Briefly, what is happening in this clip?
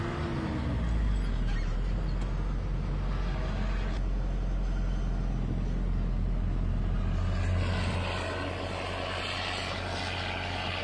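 Heavy diesel dump truck engine running under load, heard from inside the cab.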